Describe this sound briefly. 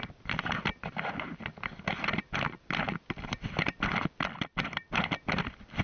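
Knife slicing and scraping through a black bear's hide while the carcass is opened for gutting, with the fur rustling under the hands. A run of irregular scrapes and crackles with short pauses between strokes.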